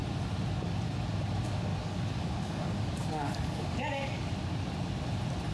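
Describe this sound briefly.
Steady low hum of a large room's ventilation.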